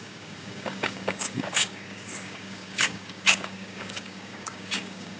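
A sip of neat gin from a tasting glass, then scattered faint lip smacks and tongue clicks as the spirit is tasted in the mouth.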